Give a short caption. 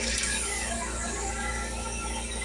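Semaphore signal mechanism moving its arm up.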